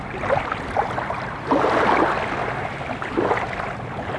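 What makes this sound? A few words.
waves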